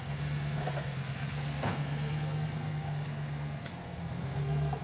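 Dodge Ram 1500 pickup's engine running steadily at low revs as the truck crawls slowly over rough ground, with one brief sharp snap about two seconds in.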